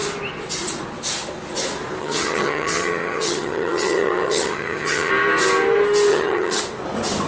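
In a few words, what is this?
cow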